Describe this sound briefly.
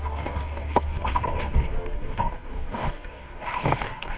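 Sea water sloshing and trickling around a freediver, with scattered sharp clicks.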